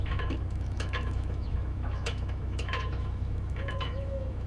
Av. des Pêcheurs, La Teste-de-Buch, France - Haubans joués par les vents dans le port
C'est un matin, il fait beau et un léger vent marin fait bouger les haubans d'un voilier. Je pars à sa rencontre et l'enregistre m'étonnant de donner une intention à ces vents qui joueraient du hauban de ce voilier. Cet enregistrement a été réalisé dans le cadre du projet "Amusa Boca" pour l'observatoire "Les nouveaux terriens".
Enregistreur : zoomH6 et built-in XY microphone
France métropolitaine, France, 9 March